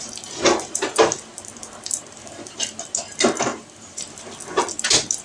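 Butter melting in hot vegetable oil in a frying pan, crackling with faint, irregular pops and spits.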